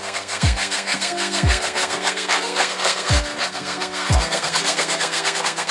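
Leather baseball glove being scrubbed clean, a rapid run of brisk rubbing strokes over the leather that goes on without a break.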